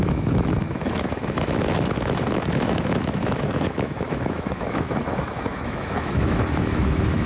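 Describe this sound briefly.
1975 Hercules W2000's single-rotor Sachs Wankel engine running steadily as the motorcycle is ridden along, mixed with heavy wind rush on the microphone.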